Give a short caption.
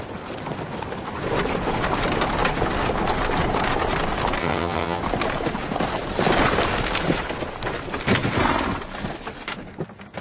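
Horse-drawn chariot.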